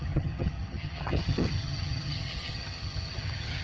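Steady low drone of approaching diesel locomotives (EMD SD60E units), with several low thumps from the camera being handled in the first second and a half.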